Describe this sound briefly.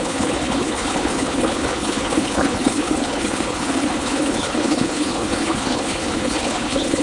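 Steady sound of running water, trickling and flowing without a break.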